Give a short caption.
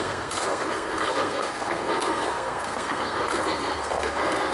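Footsteps walking at a steady pace on a grass path strewn with leaves.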